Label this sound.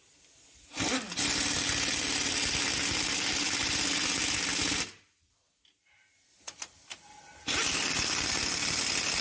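impact wrench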